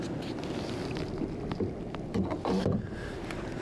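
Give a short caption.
Steady wind and water noise on a fishing kayak at sea, with scattered knocks and clicks of gear and hull handling as a hooked lingcod is brought up alongside.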